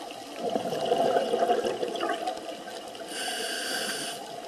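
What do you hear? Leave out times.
Scuba diver breathing through a regulator, about four breaths: each a short hiss as air is drawn through the demand valve.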